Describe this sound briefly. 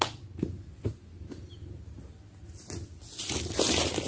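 Footsteps on dry leaf litter and twigs: a few sharp snaps.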